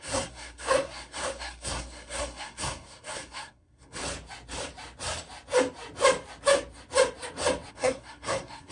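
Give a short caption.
Hacksaw cutting through wood by hand.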